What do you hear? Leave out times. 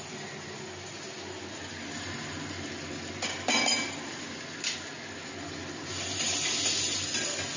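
A spatula stirring and scraping tomato masala frying in a steel wok, with a steady sizzle.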